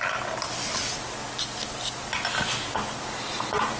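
Small suspension parts being handled at a workbench: a soft rustle early on, then a string of short, light metallic clicks and taps, the loudest near the end.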